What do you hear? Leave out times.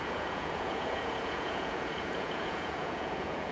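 Class 67 diesel locomotive approaching slowly at the head of a passenger train, its engine and the rumble of the train growing steadily louder, with three short clicks along the way.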